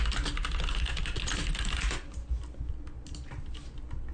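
Fast typing on a computer keyboard, a quick run of key clicks for about two seconds, then thinning out to a few scattered clicks.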